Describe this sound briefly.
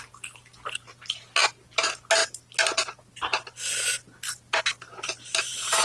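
Close-miked chewing of a mouthful of food: an uneven run of wet smacks, clicks and crunches. A steady low hum runs underneath.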